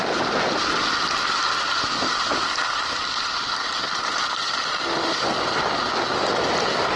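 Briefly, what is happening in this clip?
Mountain bike tyres rolling fast over a loose gravel track: a continuous crunching hiss scattered with small stone clicks.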